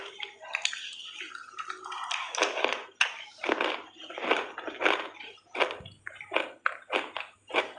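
A person crunching and chewing pieces of baked clay in the mouth, a run of short crunches that comes about twice a second from about two and a half seconds in.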